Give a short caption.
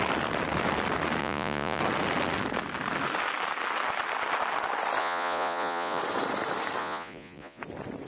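Steady rush of wind on the microphone and rolling noise during a fast downhill ride.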